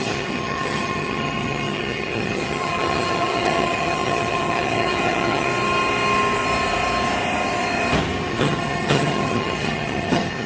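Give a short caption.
HCC 150A metal-chip briquetting machine running: a steady mechanical hum with several whining tones.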